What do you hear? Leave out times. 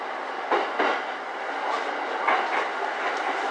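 JR East E231-series electric train running, its wheels clacking over rail joints, several clacks coming in quick pairs, over a steady running rumble heard from inside the front car.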